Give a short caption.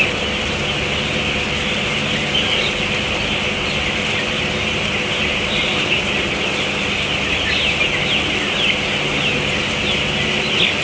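A large flock of four-to-five-week-old broiler chickens peeping and cheeping continuously, many voices at once, with a few louder single calls standing out, over a steady machine hum.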